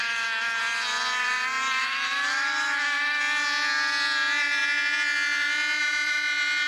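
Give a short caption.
Small radio-controlled model aircraft engine running at high revs with a steady buzz as the plane flies past.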